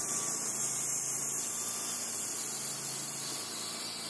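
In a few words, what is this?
sawmill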